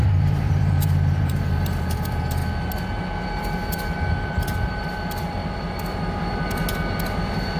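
EMD SD40 diesel-electric locomotive with a two-stroke V16 engine, running as it moves slowly along the track. The engine's low rumble is strong at first and eases off about two and a half seconds in. A steady high whine and scattered clicks continue over it.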